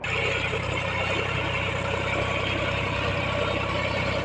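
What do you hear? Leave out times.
John Deere 5050 D tractor's three-cylinder diesel engine running steadily under load as it pulls a two-bottom mouldboard plough through black soil in high-range first gear.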